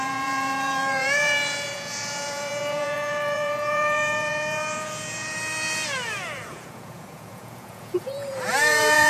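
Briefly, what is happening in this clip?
Electric motor and propeller of a radio-controlled model plane whining overhead.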